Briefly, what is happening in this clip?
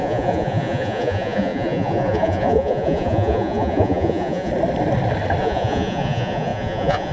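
Continuous muffled underwater rumble and bubbling, dull and bass-heavy as heard through a GoPro's waterproof housing, from air streaming out of sea-walking helmets and a diver's regulator.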